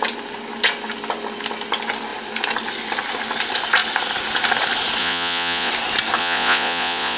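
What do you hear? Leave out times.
Batter-coated kheer balls (pitha) deep-frying in a saucepan of hot oil.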